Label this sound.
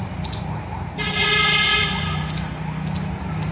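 car horn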